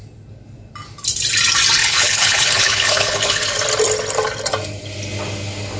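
Water poured from a glass jug into a glass pot. The splashing starts about a second in and eases off near the end.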